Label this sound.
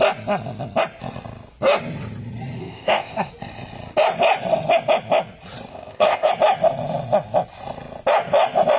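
dog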